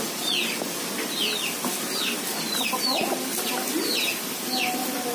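Village chickens peeping and clucking: a run of short, high, falling peeps about two a second, with a few soft, low clucks.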